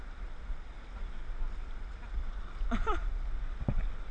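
River water washing around a sit-on-top kayak's hull, over a steady low rumble. A short voice sound comes about three seconds in, and a single thump near the end is the loudest moment.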